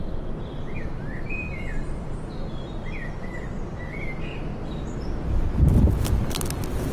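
Wind buffeting the microphone as a steady low rumble, with a small bird chirping several times in the first half. From about five and a half seconds in, footsteps in boots crunch and rustle through grass and dry bracken stems.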